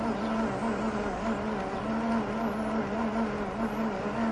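The motor-driven toothed-belt drive of a mechanical trick suitcase, running as two belts work as caterpillar tracks to walk it along. It gives a steady buzzing hum that wavers slightly.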